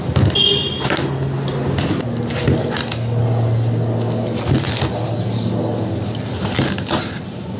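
Kitchen knife cutting through a ripe cucumber and knocking on a wooden cutting board: about six sharp, irregular knocks.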